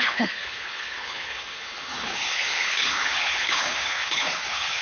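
Chicken pieces frying and sizzling in a wide steel wok, the sizzle louder through the second half, while a metal spatula stirs and clanks against the wok about three times. Two short, sharp sounds come just after the start.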